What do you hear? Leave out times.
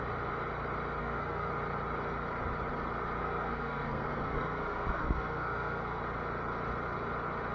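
Cub Cadet garden tractor's engine running steadily.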